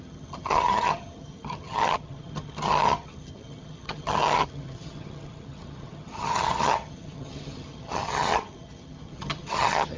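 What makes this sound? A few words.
drill mixer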